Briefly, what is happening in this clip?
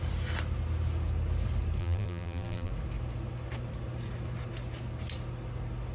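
Small hardware being handled off-camera: a few faint clicks and light handling noise.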